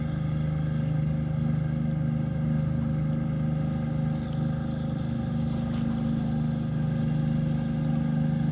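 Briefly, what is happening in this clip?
Wooden passenger launch's engine running steadily under way, a low even hum that grows gradually louder as the boat draws near.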